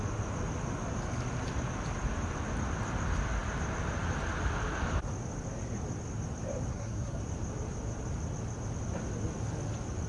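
Steady outdoor street ambience: a low rumble of idling vehicles under a continuous high-pitched drone. The noise drops abruptly about five seconds in.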